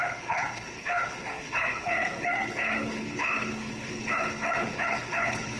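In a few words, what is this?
dog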